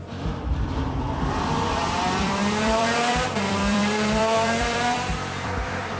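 The Alpine A110-50 concept car's V6 engine revving as the car accelerates, its pitch climbing steadily from about one and a half seconds in.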